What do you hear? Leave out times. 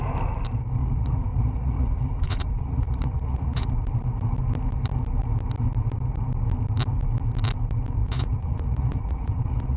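Wind rushing over a bicycle-mounted action camera's microphone while riding, with a steady low rumble of road and tyre noise and frequent sharp clicks from bumps and rattles.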